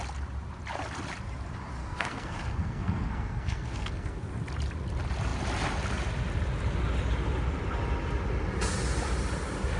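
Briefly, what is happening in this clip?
Wind rumbling on the microphone.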